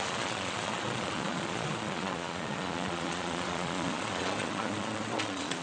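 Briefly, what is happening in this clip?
Traffic passing on a wet street, tyres hissing on the rain-soaked pavement, over the low running of diesel engines.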